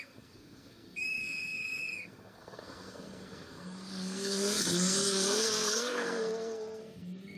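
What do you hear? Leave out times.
Audi 80 quattro rally car racing flat out on gravel.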